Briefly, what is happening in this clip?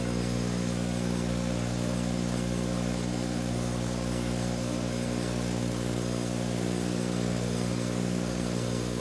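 Steady low hum with many even overtones, unchanging throughout, with no other sounds over it. It is typical of a silent home-movie transfer carrying only machine or electrical hum.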